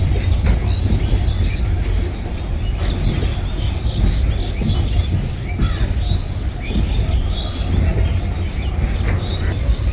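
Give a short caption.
Low, steady rumble of a long container freight train's wagons rolling over a concrete bridge, with birds calling throughout.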